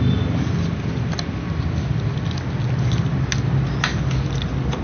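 Several kittens eating from small plastic bowls: soft chewing and scattered small clicks of teeth and food against the plastic, over a steady low hum.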